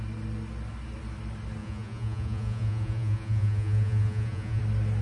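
A machine's steady low mechanical hum, growing louder about halfway through.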